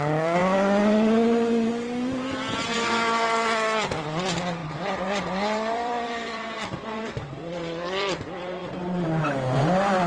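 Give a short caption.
Rally car engines at full throttle, revving up and falling back repeatedly through gear changes as cars pass on a stage.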